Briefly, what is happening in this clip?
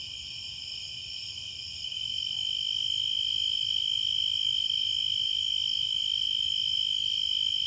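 Crickets trilling in a steady, high-pitched chorus.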